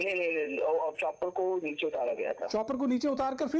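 Speech only: a person talking continuously, with a narrow radio-like quality.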